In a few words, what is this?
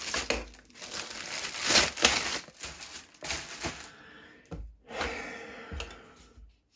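plastic bag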